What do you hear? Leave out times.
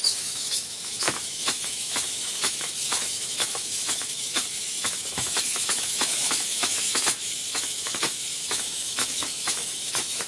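Small hobby servos of a three-servo 3D-printed hexapod robot whirring as it walks, its legs making many quick clicks and taps on the hard board, over a steady high hiss.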